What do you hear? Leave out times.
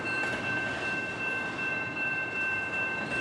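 Double-stack intermodal freight train rolling past.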